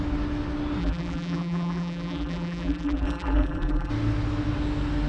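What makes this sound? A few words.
machine hum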